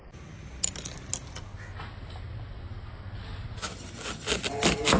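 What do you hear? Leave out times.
A large cleaver-style knife cutting into a whole watermelon on a wooden board: a few sharp knocks and cracks as the blade goes through the rind.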